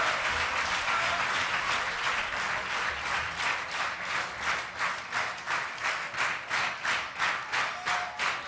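Audience applauding in a hall; about three seconds in, the clapping falls into rhythmic unison, about two and a half claps a second.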